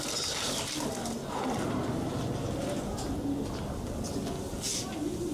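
Pigeons cooing faintly in short, low phrases, with scattered light clicks and knocks.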